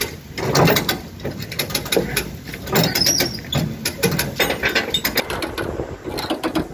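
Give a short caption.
A chain winch pulling an old car up a steel-grated ramp onto a car-hauler trailer.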